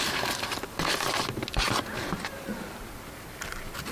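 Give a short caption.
Mushrooms scraped by hand off a paper plate onto tortilla wraps.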